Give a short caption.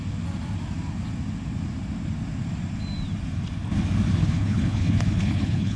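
Massey Ferguson 310 combine harvester running while harvesting.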